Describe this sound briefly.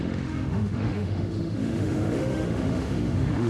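Sidecarcross outfits' motorcycle engines revving hard as the outfits pass one after another, the pitch repeatedly rising and falling with throttle and gear changes.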